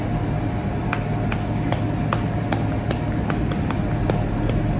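Hands patting and pressing a soft minced-meat kebab patty into shape, a series of light wet pats about two or three a second, over a steady low background hum.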